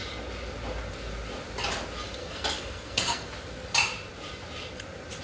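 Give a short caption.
Metal chopsticks and a spoon clinking against a bowl of noodle soup.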